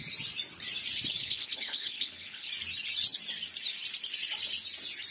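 A cage of lutino Fischer's lovebirds chattering: a dense, continuous stream of rapid high-pitched chirps from many birds at once, building up about half a second in.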